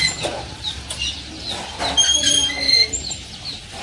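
Farmyard chickens clucking, with repeated short high chirps from small birds.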